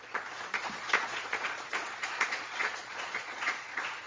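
Audience applauding, many people clapping at once; it starts abruptly and begins to die down near the end.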